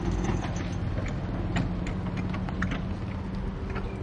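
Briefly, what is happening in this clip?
SUV engine running steadily with road and tyre noise.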